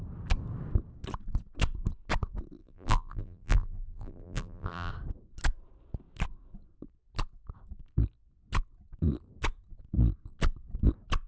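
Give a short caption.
Close-miked chewing.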